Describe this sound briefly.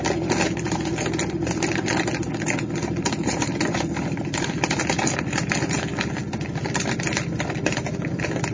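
Crinkly plastic snack bag of Oishi prawn crackers being pulled and twisted as it is worked open, with many short crackles. Underneath, a motor engine runs with a steady hum.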